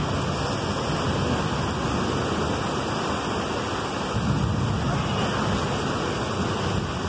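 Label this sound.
rain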